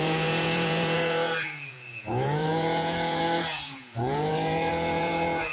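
Robin BF2100 two-stroke brush cutter engine revved hard three times. Each burst climbs quickly to high revs, holds about a second and a half, then drops back toward idle.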